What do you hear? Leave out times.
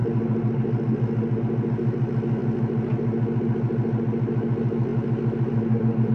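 Car engine idling through a catless exhaust (BBK off-road H-pipe into a MAC exhaust with 3.5-inch tips), a steady, evenly pulsing note.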